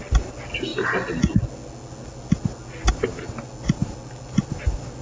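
Computer mouse and keyboard clicks, sharp single clicks spaced irregularly about every half second to a second, made while editing values in a tuning-software table.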